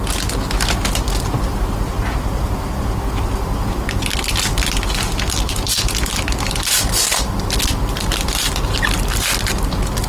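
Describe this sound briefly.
Foil trading-card pack wrappers crinkling and tearing as packs are opened by hand, in scattered short bursts.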